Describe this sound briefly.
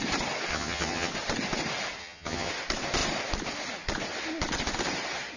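Several Pindad SS2 V4 5.56×45 mm NATO assault rifles fired together by a line of shooters. Sharp cracks come in rapid, overlapping strings, each with an echoing tail, broken by short pauses.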